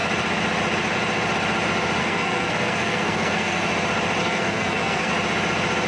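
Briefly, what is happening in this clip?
An engine idling steadily, a constant hum with a fast even pulse low down.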